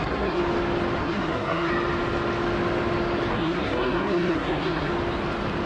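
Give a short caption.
Ambience of a busy railway station concourse.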